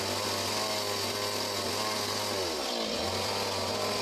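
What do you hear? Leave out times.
Two-stroke chainsaw carving into a wooden log, revving up under the cut and dropping back over and over.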